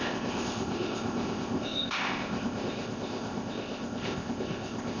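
Goat milking-parlour machinery running with a steady hum, and one sharp burst about two seconds in, just after a brief high squeak, from the entry door mechanism cycling as a goat is let in.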